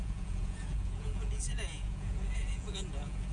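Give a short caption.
Steady engine and road noise of a moving vehicle heard from inside its cabin, a continuous low drone.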